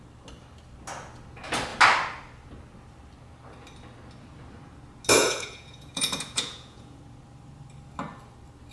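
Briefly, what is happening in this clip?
Hand wrench clinking and scraping on the bolts of a driveshaft's rubber flex disc (guibo), in short, scattered metal-on-metal clinks.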